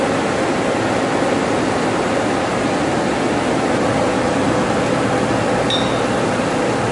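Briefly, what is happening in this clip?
Steady machinery noise in a pump room: an even rushing sound with a low hum and faint steady tones, unchanging throughout.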